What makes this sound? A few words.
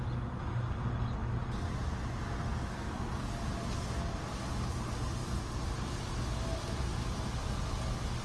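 lighter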